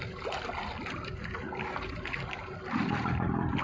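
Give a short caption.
Sea water splashing and rushing along the side of a small outrigger fishing boat.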